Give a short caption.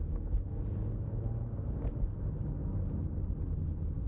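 Inside the cabin of a 2011 Toyota RAV4 on the move: its 2.0-litre engine running through the CVT, with a steady rumble of tyres and road.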